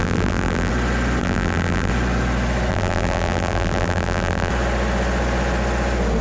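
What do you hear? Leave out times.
The diesel engine of a Miller Big Blue 600X engine-driven welder running steadily.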